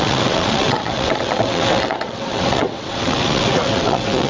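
Metal knocks and clicks as a cargo-floor panel is flipped from its flat side to its roller side and set into the floor track, about seven sharp knocks spread through, the loudest near the end, over a steady background hum.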